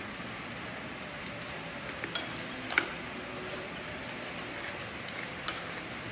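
Tableware clinking as people eat from ceramic plates: three sharp clinks, about two seconds in, again half a second later, and near the end, over a faint steady room background.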